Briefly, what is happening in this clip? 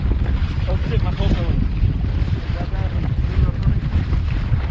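Wind buffeting the microphone with choppy water slapping against the hull of a Sea-Doo Fish Pro jet ski.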